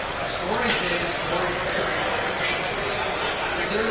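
Background murmur of a crowded convention hall, with soft rustles and ticks of trading cards and foil pack wrappers being handled on a table.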